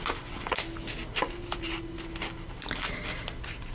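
Dot stickers being peeled off a paper sticker sheet and pressed onto a planner page: a handful of faint, short, crisp ticks and paper rustles.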